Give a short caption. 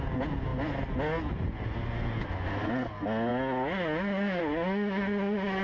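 2015 KTM 125 two-stroke single-cylinder motocross engine revving hard, its pitch climbing and dropping over and over as the rider opens and shuts the throttle and shifts gears around the track. Heard from the rider's helmet.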